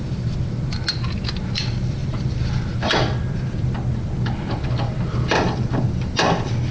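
Hand tools on the bolts of a steel loader mounting bracket under a garden tractor: a socket ratchet and wrench clacking against the bolt and bracket as a bolt is fitted and tightened. It comes as a few sharp metal clacks a second or more apart, loudest about two and a half, five and six seconds in, with faint ticking between them.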